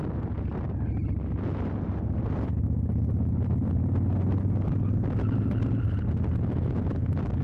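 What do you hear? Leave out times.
Victory Highball's big V-twin engine running at road speed, drowned in heavy wind buffeting on the microphone.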